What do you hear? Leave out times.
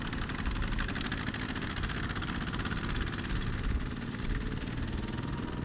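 Kubota walking-tractor (power tiller) single-cylinder diesel engines running under load, the engine note rising and falling as they pull.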